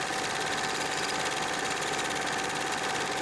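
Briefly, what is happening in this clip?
An 8mm movie projector running: a steady mechanical whir with a constant hum and hiss.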